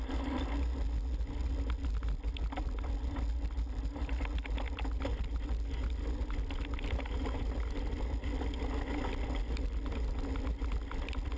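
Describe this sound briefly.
Wind rushing over a helmet camera's microphone as a cyclocross bike is ridden at speed, with the rumble of the tyres over dirt and grass and scattered clicks and rattles from the bike.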